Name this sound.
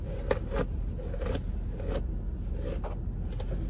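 hairbrush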